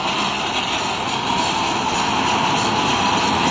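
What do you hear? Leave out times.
KS Combine harvester running at work, its engine and threshing machinery making a steady drone with a high whine.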